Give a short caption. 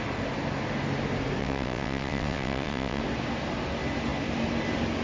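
Cummins ISX15 inline-six diesel engine running steadily at constant speed on a test stand, a used engine that runs excellent.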